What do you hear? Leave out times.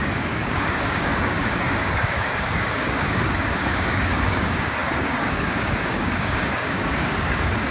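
Debris-laden flash flood rushing down a hillside: a loud, steady rushing of churning water.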